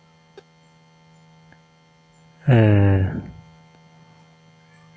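Low steady electrical hum, with a faint click in the first second. About halfway through comes a single short spoken syllable that falls in pitch.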